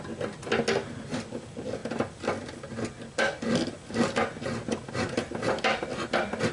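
Hand screwdriver driving the retaining screw into the metal housing of a Cadet in-wall fan heater: irregular clicks and short scrapes of metal on metal, about two a second.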